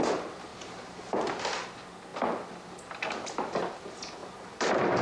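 A few slow, evenly spaced thuds about a second apart, then a heavy door shutting with a loud bang about four and a half seconds in that rings on briefly in the room.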